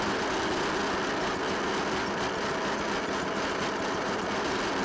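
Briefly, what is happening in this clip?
Rail motor car (track speeder) engine running steadily as the car travels along the track, loud and unchanging throughout.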